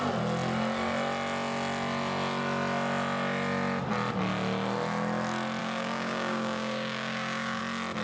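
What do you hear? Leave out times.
Plumbing van's engine revving hard through a burnout, its rear tyres spinning and smoking against the track. The revs sag and climb back several times.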